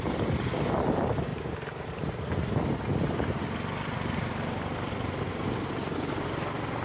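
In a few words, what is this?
vehicle engine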